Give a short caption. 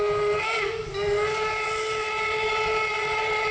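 Replica 4-4-0 steam locomotive Leviathan 63's steam whistle blowing one long, loud chord.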